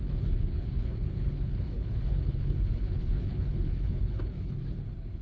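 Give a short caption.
Steady low rumble inside the cabin of an Airbus A330-300 rolling along the runway after landing, from the engines and the landing gear on the runway.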